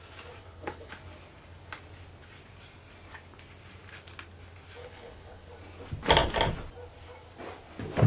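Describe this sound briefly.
A person handling things in a small room of wooden boards: scattered knocks and thumps on the planks.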